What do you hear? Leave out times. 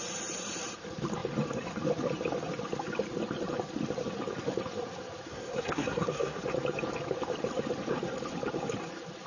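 Scuba regulator breathing underwater.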